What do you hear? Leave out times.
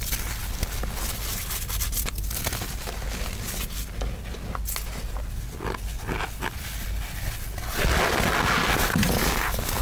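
Cornstarch and reformed gym chalk powder being squeezed and crumbled by hand, a soft crunching, squeaky crush with several louder bouts of squeezing.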